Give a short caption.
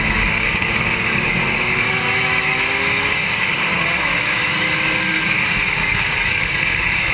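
2007 Honda CBR600RR's inline-four engine heard from an onboard camera at racing speed, its pitch rising and falling with throttle and gear changes, under a steady rush of wind noise.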